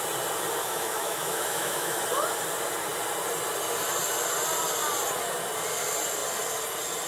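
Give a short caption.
Dental lab model trimmer running, its grinding wheel cutting a plaster model with a low hum and hiss.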